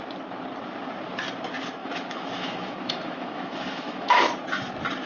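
Spoon scraping and clicking faintly in a small plastic cup of curd during eating, then one sharp metallic clink with a short ringing tone about four seconds in.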